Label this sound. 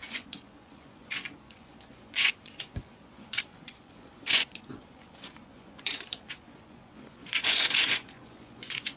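toy bricks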